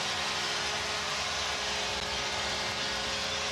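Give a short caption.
Arena crowd cheering after a home goal, over a long steady goal horn.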